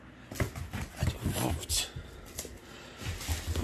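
A person's voice in short, unclear bits, with scattered light knocks and taps. A louder pitched call rises and falls right at the end.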